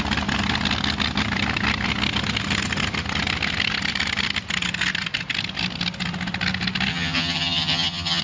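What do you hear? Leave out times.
Modified pulling tractor's engine running flat out under load, loud and fairly steady in pitch.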